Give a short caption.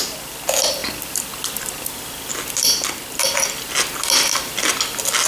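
A person chewing food close to the microphone, with irregular wet mouth clicks and smacks.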